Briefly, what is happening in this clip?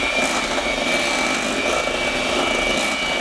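Two electric hand mixers running at once, beating cream cheese in mixing bowls: a steady motor whirr with a high whine over it.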